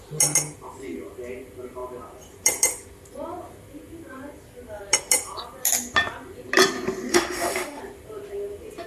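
A metal spoon clinking against a mug and a sugar canister as sugar is spooned in: sharp clinks, about nine of them, scattered irregularly, several close together in the second half.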